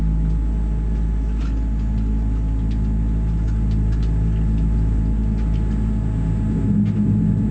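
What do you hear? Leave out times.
Steady low hum inside a Boeing 787-8 airliner's cabin during pushback, with several steady droning tones from the aircraft's systems.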